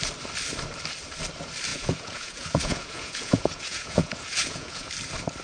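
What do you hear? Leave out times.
Footsteps through ferns and low undergrowth on an overgrown path, with leaves and brush rustling against the walker and short crunches and clicks at each step.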